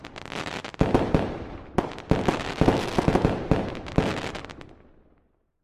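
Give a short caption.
Fireworks display: dense volleys of bangs and crackling, broken by a few abrupt short silences.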